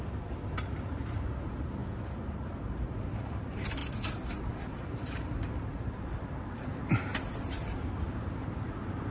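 A cloth rag rubbing and dabbing over a diesel engine's oily surfaces, heard as a few short rustles and clicks. A steady low rumble runs underneath.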